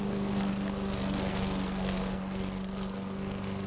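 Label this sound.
lawn mower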